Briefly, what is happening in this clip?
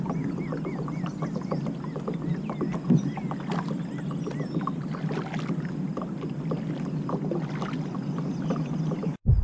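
Water sloshing and trickling along the hull of an Old Town PDL pedal kayak under way, with many small splashes and ticks.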